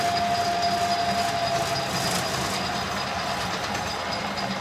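Metal lathe running with a 1018 steel workpiece spinning in the chuck as a tool chamfers its edge. A thin steady whine sits over the even machine hum and fades out about three seconds in.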